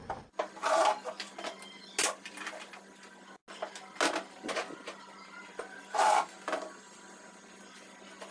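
Several separate knocks and clinks of kitchen items being picked up and set down on a counter, over a low steady hum.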